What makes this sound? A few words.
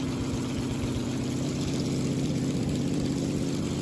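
car engine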